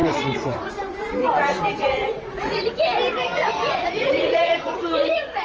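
A group of children talking and calling out over one another without a break.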